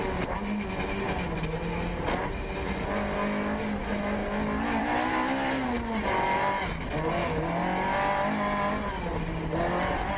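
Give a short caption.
S1600-class rally car engine heard from inside the cabin, its revs climbing and dropping again and again as it is driven hard. Under it runs a constant rumble of tyres on the dirt road.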